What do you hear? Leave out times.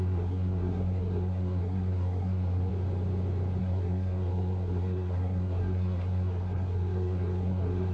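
Ford 7840 tractor's diesel engine running at a steady speed, heard from inside the cab, with the rear-mounted bale chopper running; a constant low hum.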